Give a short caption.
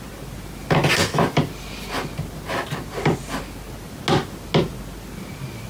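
Small makeup items clicking and rattling as hands sort through a cosmetic bag: a cluster of light clicks.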